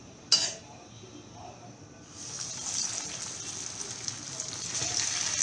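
A short sharp knock about half a second in, then hot oil in a steel kadhai starts sizzling as a dahi kebab is lowered into it for deep frying, the sizzle rising and then holding steady.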